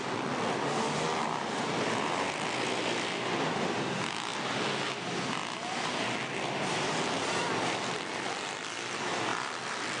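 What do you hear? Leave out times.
Several pit bike engines running and revving together as the bikes race around a dirt track, a loud, steady mix of engine noise.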